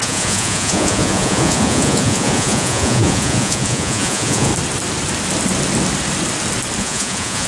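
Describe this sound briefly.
Thunderstorm: steady rain hissing and pattering on surfaces.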